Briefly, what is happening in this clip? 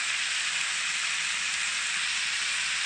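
Green peas and soaked basmati rice frying in hot oil in a pan: a steady sizzle.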